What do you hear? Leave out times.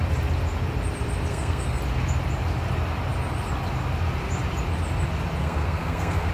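Steady outdoor storm ambience as a hurricane's outer edge passes: an even hiss over a low rumble, with faint high-pitched chirps scattered through it.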